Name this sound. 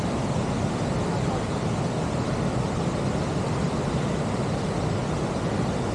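creek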